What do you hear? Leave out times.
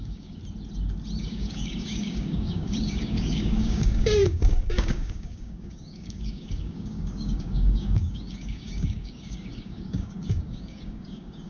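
Small birds chirping busily over a steady low hum.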